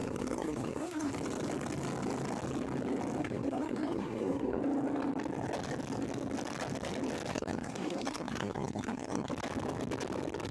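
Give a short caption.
Cruiser motorcycle riding at road speed: a steady engine hum under a loud, continuous rush of wind and road noise on the microphone.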